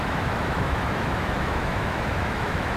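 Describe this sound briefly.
Steady rushing wind noise from airflow over the onboard camera's microphone on an electric RC airplane in flight.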